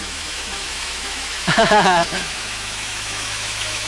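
Steady background hiss, with one short, wavering voice-like call about two seconds in, lasting about half a second.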